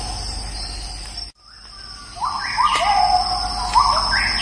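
Birds calling over a steady high-pitched drone. The sound dips out briefly about one and a half seconds in, then short rising calls repeat several times, each stepping up in pitch.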